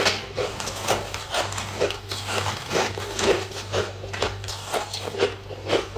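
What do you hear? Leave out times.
Frozen ice discs being bitten and chewed close to the microphone.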